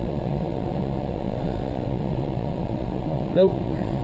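Ventilation system running with a steady, low, even hum. A brief vocal sound comes near the end.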